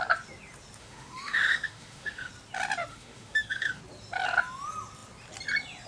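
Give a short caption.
Rainbow lorikeets calling.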